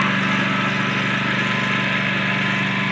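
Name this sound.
baseball bat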